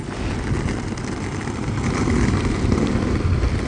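An SUV drives up and slows to a stop alongside, its engine and tyre noise growing louder over the first three seconds and easing off near the end.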